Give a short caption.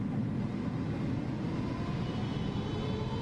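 Boeing 777-300ER's GE90 engines spooling up to takeoff thrust.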